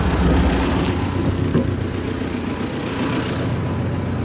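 T-40AM tractor's diesel engine idling steadily, with one sharp click a little under two seconds in.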